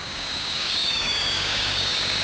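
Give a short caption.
Loud diesel truck engines, led by a Scania 143 420 V8: the V8 pulls with its pitch rising and falling as it goes through the gears.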